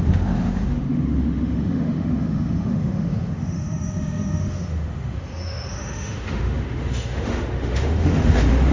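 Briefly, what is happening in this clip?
Automated side-loader garbage truck at work: its diesel engine revs up again and again as the hydraulic arm lifts and empties carts, with a few sharp knocks from the carts and arm.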